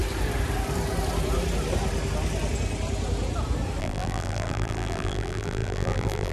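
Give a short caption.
Street ambience: a steady low rumble of traffic with indistinct voices in the background.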